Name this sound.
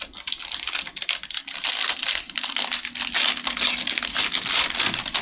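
foil wrapper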